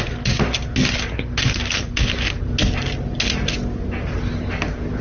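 Light, sharp clicks and taps from hands pressing clear transfer tape down over rhinestones seated in a rhinestone template. There is about one click every half second for the first three and a half seconds, and then it goes quieter.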